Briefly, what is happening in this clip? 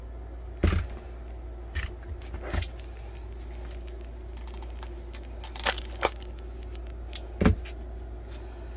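Snap-on CTB8174 14.4 V lithium-ion tool battery pack being handled: a few scattered plastic knocks and clicks as it is turned over and knocked against a hard surface.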